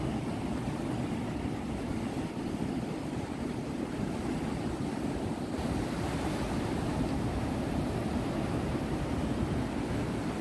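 Ocean surf washing onto a sandy beach: a steady rushing noise with no distinct breaks.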